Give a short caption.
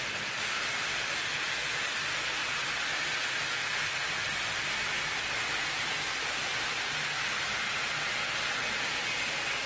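Steady, unchanging hiss of noise, strongest in the upper treble, with no separate knocks or tones.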